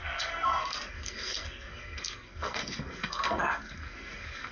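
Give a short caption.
Chickens clucking and a rooster crowing.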